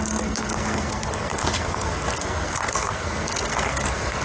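Footsteps crunching on frozen snow and ice crust, irregular crackles and crunches over a steady low rush.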